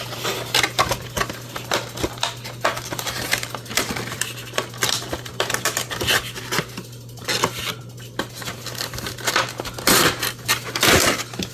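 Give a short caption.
Funko Pop box being opened and its clear plastic insert pulled out and handled.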